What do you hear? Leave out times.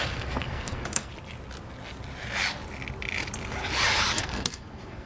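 Steel square-link tire chain clinking and rattling against the tire as the hooks of a rubber chain adjuster are clipped onto its links by hand: irregular small metal clicks with scraping and rubbing between them.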